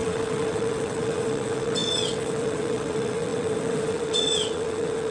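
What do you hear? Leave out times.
Steady machine hum with a constant tone.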